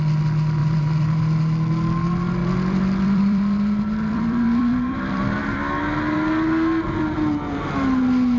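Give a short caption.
2003 Yamaha R1 inline-four engine on track, heard from a helmet camera with rushing wind.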